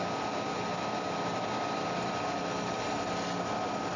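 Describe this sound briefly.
Milling machine running a 3/16-inch end mill on a slotting pass into a steel Sako rifle bolt, cutting the extractor slot 30 thousandths deeper: a steady machine whine with one constant tone.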